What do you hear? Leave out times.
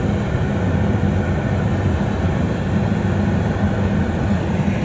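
Riello R40 G10 oil burner firing: the flame and its blower fan make a loud, steady rushing noise that does not change. This is the repaired burner holding a stable flame instead of cutting out.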